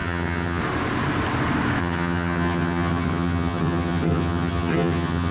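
Strong gusty wind rushing steadily. Two knocks come about three and a half and four and a half seconds in, the second louder and sharper.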